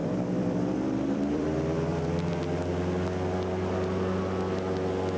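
Airboat engine and propeller running at speed, the pitch rising about half a second in and then holding steady.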